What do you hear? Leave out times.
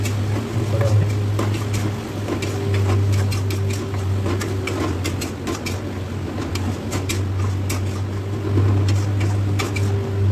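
Spatula scraping and knocking against a black kadai while stirring onion and ginger-garlic paste frying in oil, in irregular short clicks that are thickest mid-way, over a steady low hum.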